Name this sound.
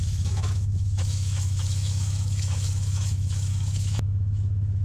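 garden hose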